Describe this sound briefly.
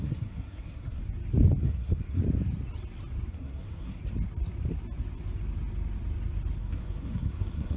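A car creeping along while a dense flock of starlings rises around it: an uneven, fluttering low rumble.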